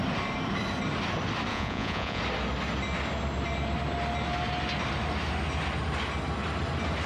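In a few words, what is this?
freight train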